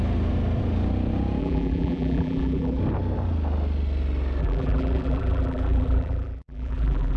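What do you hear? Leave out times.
ATV (four-wheeler) engine running while riding, its pitch rising and falling with the throttle over a heavy low rumble.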